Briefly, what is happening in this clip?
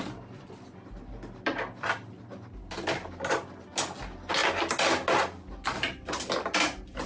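Plastic toiletry bottles, jars and tubes clacking and knocking against each other as they are handled, sorted and dropped into a drawer, in irregular flurries of clicks with short lulls between.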